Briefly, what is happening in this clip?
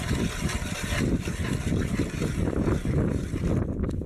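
Ice auger boring a hole through river ice, its blades cutting steadily and churning out ice chips with a rough, continuous grinding.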